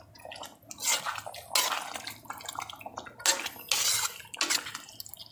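Metal spatula stirring a thick stew in an aluminium wok: soft stirring through the sauce with about four sharp clinks of the spatula against the pan, the loudest about three and a half and four seconds in.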